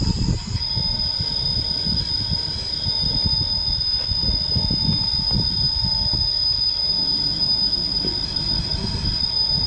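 RC rock crawler's electric motor and speed controller giving a steady high-pitched whine as the truck creeps slowly up a rock face at low throttle, over a louder uneven low rumble.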